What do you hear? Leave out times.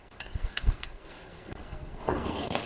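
Rummaging through a pull-out freezer drawer: scattered clinks and knocks as frozen items are moved about.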